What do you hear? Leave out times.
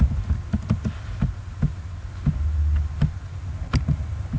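Scattered sharp clicks and taps of computer keys and a mouse button over a steady low rumble and hum.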